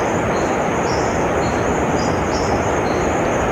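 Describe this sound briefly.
Steady rush of a waterfall under a continuous high, pulsing insect drone.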